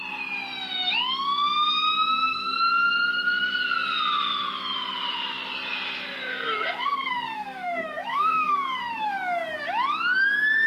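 Police car siren wailing: one slow rise and long fall, then quicker sweeps that shoot up and slide back down, about every second and a half.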